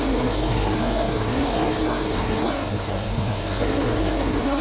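Richpeace single-needle automatic quilting machine running at speed, set to 2200 rpm. It gives a steady mechanical hum over the needle's fast stitching.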